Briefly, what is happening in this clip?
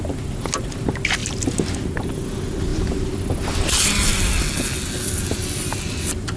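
Fishing tackle handled in a small boat.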